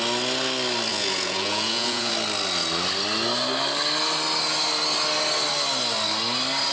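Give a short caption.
Handheld cut-off saw cutting a concrete sidewalk.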